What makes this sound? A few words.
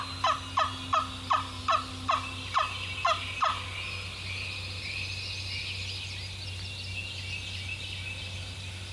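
turkey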